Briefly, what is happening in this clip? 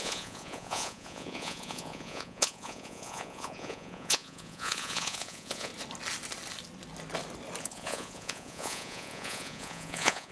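Close-miked crunching and chewing of deep-fried breaded pork cutlet (donkatsu), the crisp fried crust crackling as it is bitten and chewed. The crunches come irregularly.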